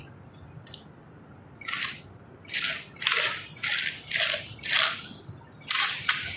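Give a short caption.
Cordless 20V power driver working on the top of an e-scooter's fork steerer tube (the headset fitting), run in a string of short bursts.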